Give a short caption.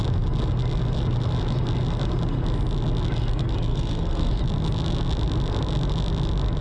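Steady in-cabin running noise of a car driving along a highway, engine and tyre rumble picked up by the dashcam's microphone.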